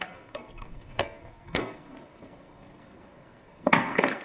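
Hand tools and metal parts clinking and tapping against a TH350 transmission's internals during disassembly: a handful of sharp clicks in the first two seconds, then a quick cluster of clinks near the end.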